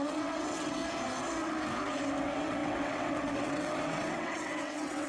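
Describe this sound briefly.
Drift car engine held at high revs, its pitch repeatedly rising and falling, over a steady screech of tyres spinning and sliding through a smoky burnout.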